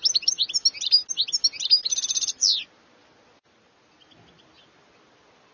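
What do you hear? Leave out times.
European goldfinch singing.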